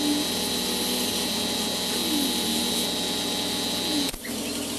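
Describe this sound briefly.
Air spray gun hissing steadily as it sprays paint.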